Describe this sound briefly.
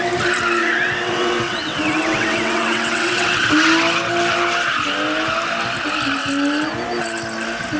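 BMW E30 3 Series engine held at high revs while the car spins donuts, its pitch wavering a little as the throttle is worked, over the steady hiss and squeal of the spinning rear tyres.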